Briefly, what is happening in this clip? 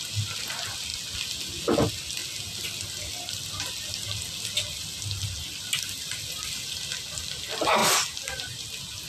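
Chopped garlic and onion sizzling in butter in a pot, the sizzle slowly dying down.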